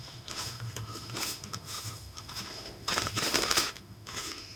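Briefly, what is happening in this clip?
Paper and cloth being handled: a paper pattern strip crinkling and fabric strips rustling.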